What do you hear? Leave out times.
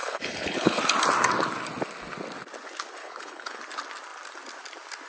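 Inmotion RS electric scooter's off-road tyres rolling over gravel: a crackling hiss with scattered clicks of small stones.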